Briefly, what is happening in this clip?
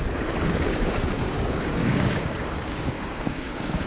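Fast, shallow river rapids rushing steadily, close by, with wind rumbling on the microphone.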